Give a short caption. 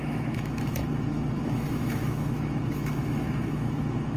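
Steady low hum of background noise, with a few faint clicks.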